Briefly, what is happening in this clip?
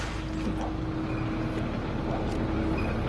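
A steady mechanical hum: one constant low tone held over a low rumble, with a few faint ticks.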